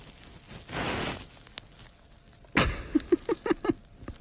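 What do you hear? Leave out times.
Domestic cats crying out across short clips: scattered knocks and rustles.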